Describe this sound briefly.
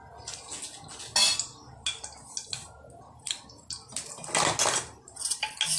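Oil heating in a non-stick kadai, giving irregular small sharp crackles and pops of sputtering.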